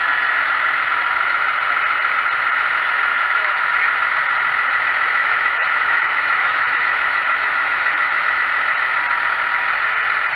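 Massey Ferguson tractor running steadily under load as it pulls a reversible plough through the soil, an even drone with no change in pace.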